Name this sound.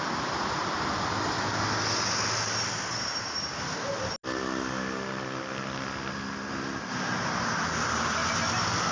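bus traffic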